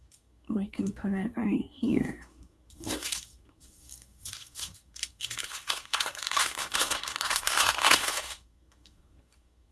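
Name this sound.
paper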